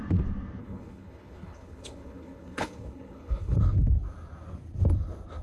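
Scattered knocks and clicks from handling the fittings of a small camper, with a heavier thump about five seconds in as the sofa's upholstered bench seat is moved.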